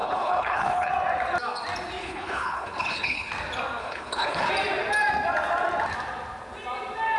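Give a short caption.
Live sound of a basketball game in a reverberant sports hall: players and coaches shouting, with a basketball bouncing on the wooden court.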